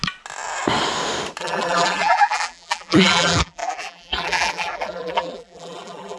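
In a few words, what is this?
potato ricer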